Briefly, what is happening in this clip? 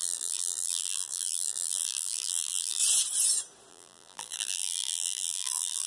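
KitchenAid santoku's steel blade stroked rapidly back and forth on a wet Shapton Pro 1000-grit whetstone.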